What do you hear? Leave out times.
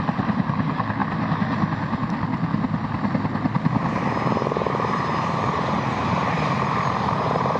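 Helicopter rotor and turbine noise throughout. First comes a Bell 214B turning its rotor on the ground.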